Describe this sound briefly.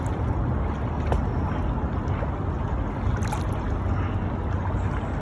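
Shallow stream water running steadily, with a few small splashes and clicks as a trout is handled in a landing net at the surface.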